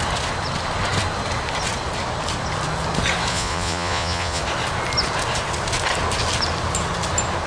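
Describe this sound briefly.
Unshod hooves of a Thoroughbred mare cantering loose on sand footing: irregular dull hoofbeats with scattered sharper clicks over a steady background noise.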